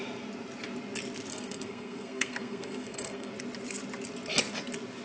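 Scattered light metallic clinks and jingles over a faint steady hum, with a few louder clinks about two and four seconds in.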